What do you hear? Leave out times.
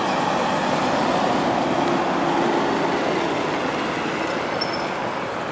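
A vehicle passing at a distance.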